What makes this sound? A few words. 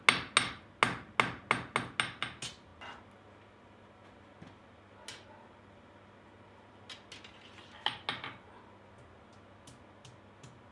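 hammer on anvil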